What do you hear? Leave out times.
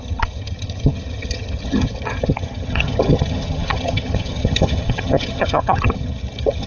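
Underwater sound picked up by a diving camera.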